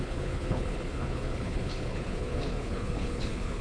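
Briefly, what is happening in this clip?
Seibu 2000 series field-chopper electric train heard from inside a motor car, traction motor and gear whine falling slowly in pitch over steady running noise as the train slows. Occasional clicks come from the wheels on the track.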